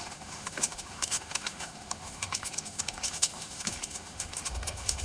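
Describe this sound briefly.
Close-miked eating sounds: chewing with many irregular wet mouth smacks and clicks, with fingers squishing through curry and rice on the plate.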